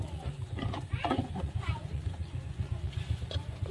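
Voices talking over a low, fast, even throbbing.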